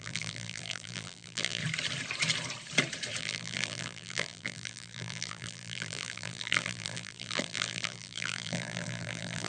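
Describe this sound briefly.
Tap water running into a plastic basin while hands swish and rub bunches of water mimosa in the water, with irregular splashing.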